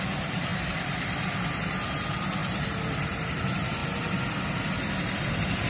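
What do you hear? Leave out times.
Large military helicopter's turbine engines whining on the ground. Thin whine tones rise slowly in pitch and the sound grows steadily louder.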